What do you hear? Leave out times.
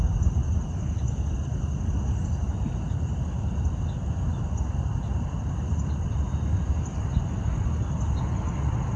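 Rural ambience: insects chirring steadily over a low rumble.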